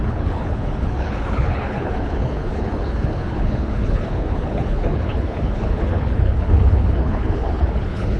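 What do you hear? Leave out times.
Moving escalator running with a steady low mechanical rumble, heard while riding it, in an indoor mall's background noise.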